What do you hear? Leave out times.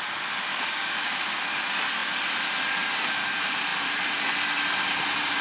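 John Deere 6250R tractor's six-cylinder diesel running under load as it pulls a Case IH LB436 HD large square baler picking up and baling straw, the baler's mechanism clattering along with the engine.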